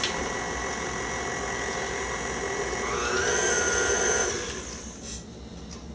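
KitchenAid tilt-head stand mixer running with a wire whip in its steel bowl. The motor whine steps up in pitch about two and a half seconds in, then winds down and stops about four and a half seconds in.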